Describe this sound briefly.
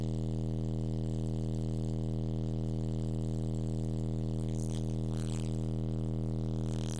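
Two Timpano TPT-3500 subwoofers on a JP43 amplifier playing a sustained deep bass test tone at about 38 Hz inside the car, pushing about 147 dB on the SPL meter.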